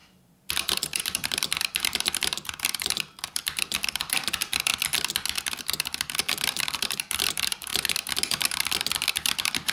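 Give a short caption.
Fast typing on Razer Red Optical linear keyboard switches. Gen 1 switches on a Huntsman TE come first, loud and bright with the pinging typical of these undampened switches.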